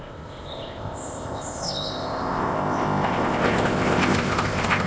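Outdoor ambience: a few short bird chirps over an even rushing background noise that grows steadily louder through the first four seconds.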